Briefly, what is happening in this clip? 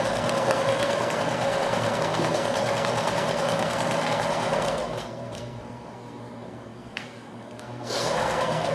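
Singer electric sewing machine stitching a seam through fabric in three runs.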